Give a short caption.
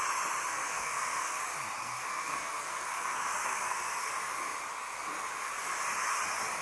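Compressed-air paint spray gun spraying paint: two short puffs as the trigger is first pulled.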